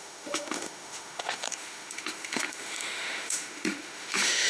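A DDR3 RAM stick being pressed into a motherboard's memory slot: a few sharp plastic clicks, a second or less apart, as the module seats and the slot's retaining clips snap shut. Softer handling ticks fall between them.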